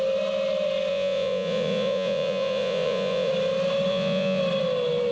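iFlight TITAN DC5 five-inch FPV quadcopter's brushless motors and propellers whining steadily in cruise, the pitch drifting slightly up and down as the throttle changes.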